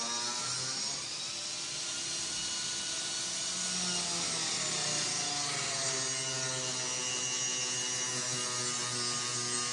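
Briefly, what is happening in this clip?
Angle grinder with a cutting disc running continuously as it cuts along the shelf edge.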